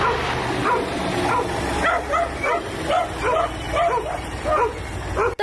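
A dog barking in quick, repeated yaps, about three a second, over a steady low rumble and outdoor noise.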